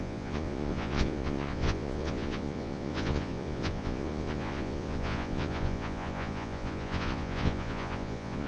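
Wind rushing over the microphone of a motorcycle ridden at about 25 mph, with the bike's running and road noise underneath and scattered sharp crackles throughout.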